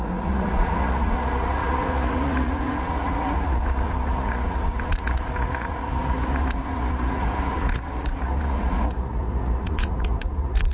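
A tuned BMW M140i's turbocharged 3.0-litre straight-six with an aftermarket valved exhaust, heard from inside the cabin, pulling hard on track under heavy road and wind noise. The engine note climbs and falls back about three seconds in and again about eight seconds in. A run of sharp clicks comes near the end.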